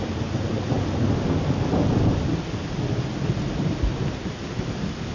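Steady rain falling on garden trees and foliage, an even hiss with a low rumble underneath.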